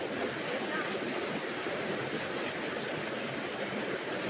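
Steady rushing of a fast-flowing river running high after rain.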